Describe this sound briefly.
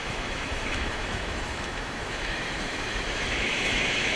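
Rough sea surf breaking and washing up and back over a shingle beach, with wind.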